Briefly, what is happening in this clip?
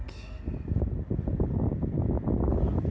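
Wind buffeting the microphone.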